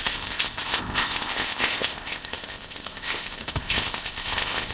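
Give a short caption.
Plastic shrink wrap being peeled off a Blu-ray case and crumpled.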